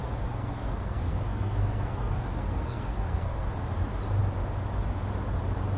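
Steady low outdoor rumble, with a few short high bird chirps: one about a second in and several more between two and a half and four and a half seconds in.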